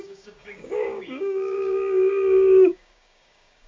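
Dog howling while being carried to a bath: a held cry that ends just after the start, a short one about a second in, then a long steady howl of about a second and a half that cuts off suddenly near the end.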